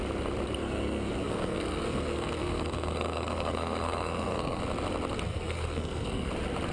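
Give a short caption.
Honda Cadet kart's single-cylinder four-stroke engine running at racing speed on track. Its pitch climbs and drops repeatedly as the kart accelerates and eases off, over a steady rushing noise.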